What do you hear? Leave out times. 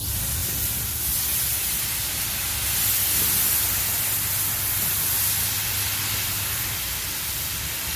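Water poured onto a Lodge cast iron griddle heated to over 700 degrees on a gas grill, hissing and sizzling steadily as it flashes to steam.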